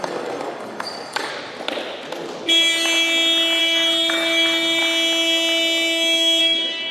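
Basketball scoreboard buzzer sounding one loud, steady tone for about four seconds, starting suddenly a few seconds in: the buzzer for the end of the game. Before it, sharp knocks of play on the court.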